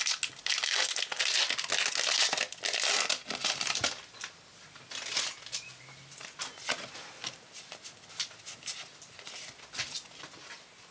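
Foil wrapper of a Pokémon booster pack crinkling loudly as it is torn open and crumpled for about four seconds. After that come quieter, scattered soft clicks and slides as the trading cards are handled.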